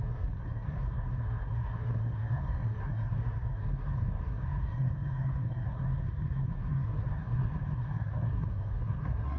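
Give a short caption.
Race truck's engine heard from inside its stripped, roll-caged cab while lapping an oval, running loud and steady, with its pitch shifting a few times as the throttle changes.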